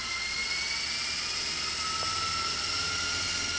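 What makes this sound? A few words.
RC helicopter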